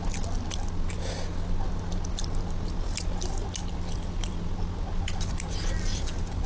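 Chewing with wet, smacking mouth clicks, and fingers squishing rice and curry against a steel plate. A steady low hum runs underneath.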